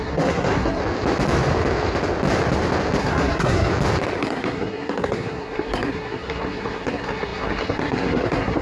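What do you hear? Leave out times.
Fireworks going off in a dense barrage of sharp bangs and pops over steady crackling, in waves of heavier firing.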